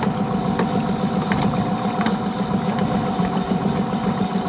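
Small boat's outboard engine idling steadily, with a few faint ticks over the drone.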